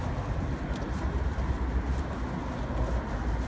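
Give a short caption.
Steady hum of road traffic, with a low rumble of wind on the microphone.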